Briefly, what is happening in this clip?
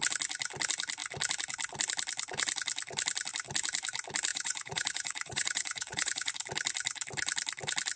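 Hand-built hit-and-miss solenoid model engine running: a rapid, even run of light mechanical clicks from the solenoid and valve gear, hitting and missing under its governor as the supply voltage is turned down.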